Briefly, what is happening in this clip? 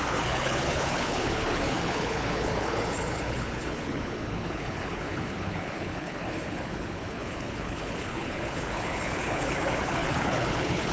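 City buses, among them a Volvo, running and driving past close by, with engine and tyre noise over street traffic.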